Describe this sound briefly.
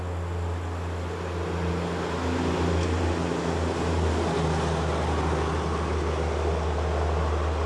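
A vehicle's engine running steadily, heard from inside the cabin.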